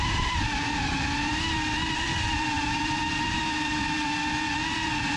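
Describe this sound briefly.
GEPRC CineLog35 cinewhoop drone's motors and propellers whining at a fairly steady pitch that wavers slightly as the throttle shifts, over rumbling wind and prop-wash noise on the onboard GoPro's microphone.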